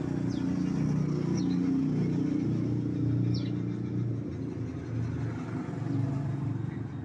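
A motor vehicle passing on the road, its engine hum swelling about one to two seconds in and then fading away. A few short high chirps sound over it in the first half.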